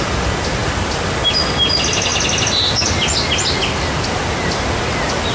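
A songbird sings one short phrase of chirps and a fast trill about a second in, over a steady outdoor background hiss.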